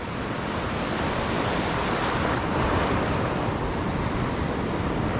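Ocean surf breaking and foaming up the beach, a steady rushing wash that swells over the first few seconds, with wind on the microphone.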